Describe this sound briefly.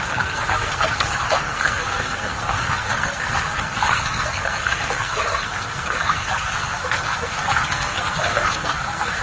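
Shallow stream running over a pebble bed: a steady trickling babble full of small splashing ticks.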